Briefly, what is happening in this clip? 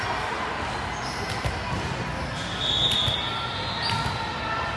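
Echoing ambience of a busy indoor volleyball hall: a hubbub of players' and spectators' voices across several courts, with scattered thuds of balls being hit and bouncing on the hard floor. A few brief high squeaks cut through.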